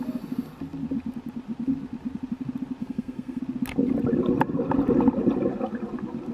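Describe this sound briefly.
Scuba diver breathing through a regulator underwater.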